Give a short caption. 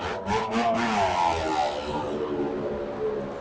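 A motorcycle engine running hard as the bike laps the wooden wall of a well of death.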